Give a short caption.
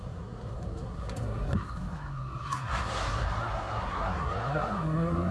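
Nissan Silvia drift car heard from inside the cabin.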